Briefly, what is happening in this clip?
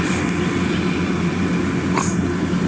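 Kubota DC108X rice combine harvester running steadily while cutting.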